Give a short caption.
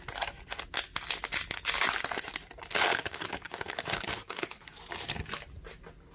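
Foil wrapper of a hockey card pack crinkling and tearing as it is ripped open by hand.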